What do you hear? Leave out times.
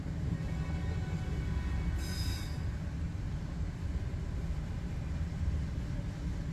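Freight train of autorack cars rolling through a level crossing, a steady low rumble of wheels on rail heard from inside a car.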